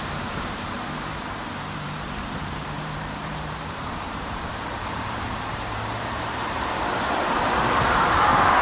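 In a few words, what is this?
vehicle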